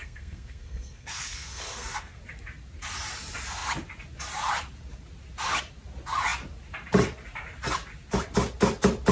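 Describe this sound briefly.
Large blending brush rubbing acrylic paint over a canvas in circular strokes.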